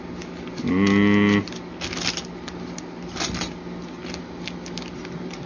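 A clear plastic bag of small metal pinball parts being handled: plastic crinkling and light clinks of the parts. About half a second in there is a short, low, steady hum lasting under a second.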